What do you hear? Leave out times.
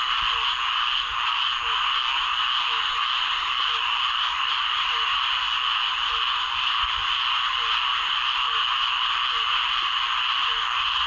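Florida swamp ambience: a steady, dense chorus of frogs.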